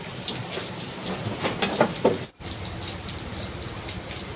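Steady pattering of water with scattered drip-like ticks. A few louder, briefly pitched sounds come just before the sound drops out for an instant about two and a half seconds in.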